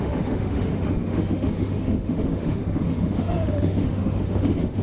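Passenger train running along the line: a steady low rumble of the wheels and carriage on the track.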